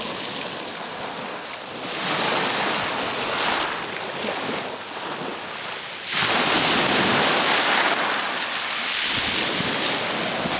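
Small Black Sea waves breaking and washing up and back over a shingle beach of rounded pebbles, with wind buffeting the microphone. The rush grows suddenly louder about six seconds in.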